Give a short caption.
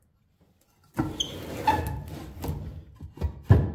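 Steel electric-motor frame scraping and knocking against a workbench as it is rocked and turned by hand to work the stuck stator loose.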